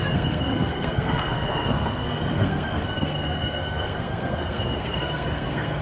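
Bombardier Flexity Outlook tram passing close as it rounds a curve in street track: a steady, slightly wavering high-pitched wheel squeal over the rumble of the running gear and a low electric hum.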